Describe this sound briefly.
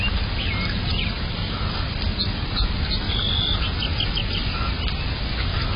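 Outdoor ambience.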